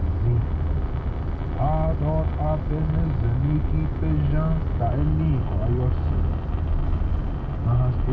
neoscenes: Navaho radio on the road